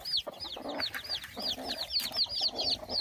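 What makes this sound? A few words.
chick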